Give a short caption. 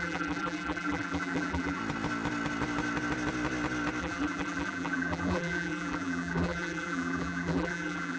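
1971 CZ 380cc single-cylinder two-stroke motocross engine being revved on its stand.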